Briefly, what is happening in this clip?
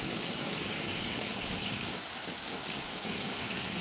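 Steady rush of a small waterfall and its stream cascading over rocks.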